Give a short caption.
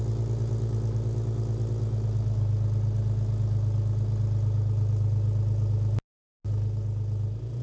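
Nissan 370Z Nismo's 3.7-litre V6 through a GReddy Evolution GT exhaust.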